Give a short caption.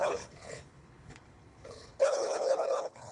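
Bulldog barking repeatedly as a guard dog at its gate.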